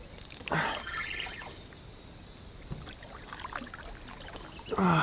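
A hooked fish splashing and thrashing at the water's surface beside a canoe, with a splashy burst about a second in and another louder one near the end, where a short voice sound also comes through.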